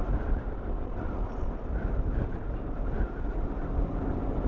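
Steady riding noise from a moving motorcycle: wind rushing over the microphone, mixed with engine and road noise.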